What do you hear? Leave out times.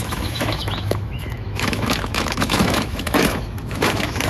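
Potting soil being handled and dropped into a planting hole.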